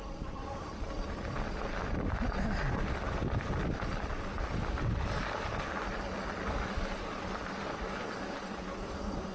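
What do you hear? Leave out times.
Hitway BK10S folding fat-tyre e-bike ridden over a rocky trail: a steady rush of tyre and trail noise.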